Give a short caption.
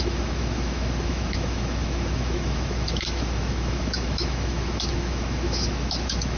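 Computer keyboard typing: sparse, irregular keystrokes, faint.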